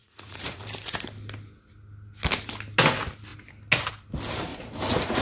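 Small plastic zip-lock bags of sewing machine parts crinkling as they are handled and set down on a table, with a few sharp taps.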